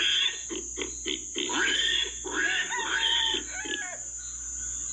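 Newborn piglets squealing in short repeated bursts as they jostle for teats while suckling at a sow, with lower grunts among them.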